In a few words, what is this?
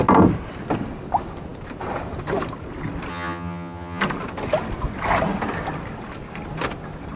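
boat engine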